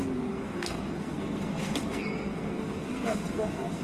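Store ambience in a large hardware store: a steady background hum with faint distant voices, a few sharp light clicks, and a faint short beep a little over two seconds in.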